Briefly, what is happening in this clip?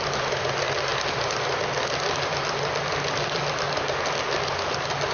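Model freight train cars rolling past close by on a curve: a steady rolling rumble with dense, rapid clicking and rattling of the wheels on the track.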